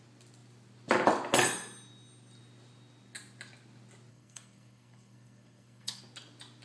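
A small glass spice jar knocking down onto a kitchen counter: two sharp clinks about a second in, the second with a brief ring. A few light clicks and taps of jars being handled follow, with more near the end.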